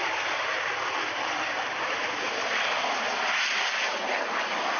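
Saab 35 Draken jet fighter's engine at high power on its takeoff roll: a loud, steady rushing roar.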